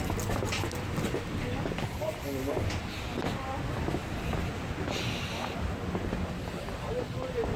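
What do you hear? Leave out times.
Outdoor street ambience: wind rumbling on the microphone, with scattered footstep-like clicks and indistinct voices in the background.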